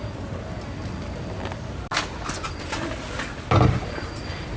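A few knocks and clatters of bowls and kitchenware being handled on a table, the loudest about three seconds in, after a quiet start.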